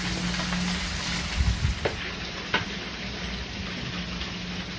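Steady soft sizzle of a pan on a wood-fired stove, with a few light clicks of serving utensils against the metal basin and plates around the middle.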